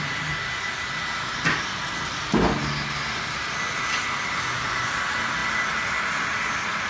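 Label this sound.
model train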